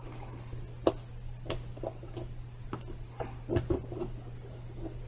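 Small metal clicks and taps of a thin pick tool working a gear off the spindle of a Marryat MR7A fly reel, with a few sharper clicks about a second in, near two seconds and near four seconds.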